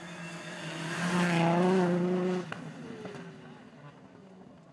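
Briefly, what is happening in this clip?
Rally car engines at full effort on a tarmac stage, several cars in turn.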